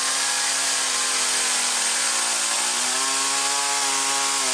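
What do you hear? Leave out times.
Echo CS-271T top-handle two-stroke chainsaw running at high revs and cutting into a small block of wood. Its engine pitch wavers under the load of the cut.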